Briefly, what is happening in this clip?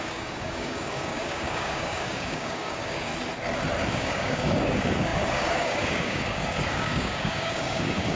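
ATR 72-600 turboprop airliner's twin Pratt & Whitney PW127 engines and six-bladed propellers running on the ground as it rolls and taxis: a steady propeller drone with a high engine whine over it, swelling in loudness a few times.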